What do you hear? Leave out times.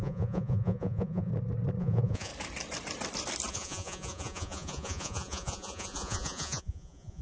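Rifle mounted on a quadruped robot dog firing: about a dozen single shots at irregular spacing, each with a short echoing tail.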